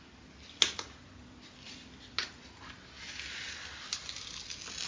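A few light taps and clicks, then a diamond painting canvas with its plastic cover sheet rustling and crinkling as it is handled and bent flat, growing louder toward the end.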